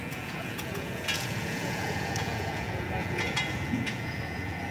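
Metal spatula clinking and scraping on a large iron tawa a few times, with the sharpest clink about a second in, over the steady noise of a busy street-food stall.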